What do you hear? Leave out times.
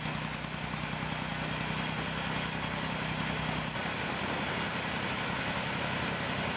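Tractor-driven paddy thresher running steadily.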